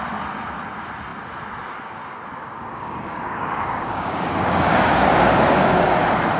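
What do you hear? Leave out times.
Road traffic: lorries, vans and cars passing one after another, their tyre and engine noise swelling and fading.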